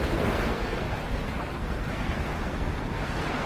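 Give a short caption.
Wind buffeting the microphone over choppy seawater, with waves washing and a low steady hum underneath.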